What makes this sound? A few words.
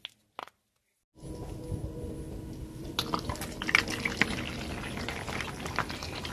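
water beads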